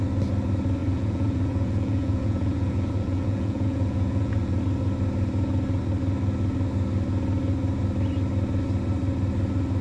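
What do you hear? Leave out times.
Incubator fan running with a steady, even hum.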